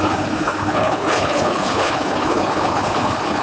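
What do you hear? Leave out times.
Whirlpool bathtub's jets running: a steady motor hum with the water churning and bubbling.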